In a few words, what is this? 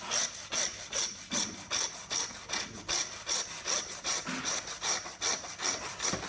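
bone saw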